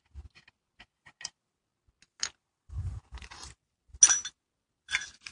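Handling noise from a steel clutch pedal bracket and an open-end wrench on a plastic bag: light clicks, a rustle and thump of plastic, and metallic clinks, the loudest a sharp ringing clink about four seconds in.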